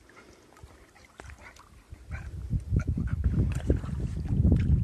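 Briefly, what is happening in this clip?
A dog moving about in a shallow muddy puddle.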